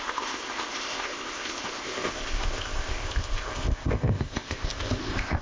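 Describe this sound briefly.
Small stream running steadily over rocks.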